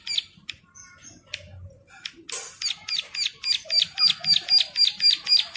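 Bar-winged prinia (ciblek) in breeding condition singing: a few sharp chips, then about two and a half seconds in a fast, loud run of repeated down-slurred notes, about six a second, lasting some three seconds.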